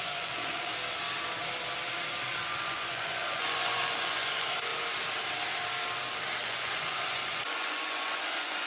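Roomba robot vacuum running across a tiled floor: a steady whir of its vacuum motor.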